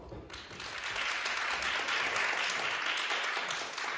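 Audience applauding, the clapping starting about half a second in.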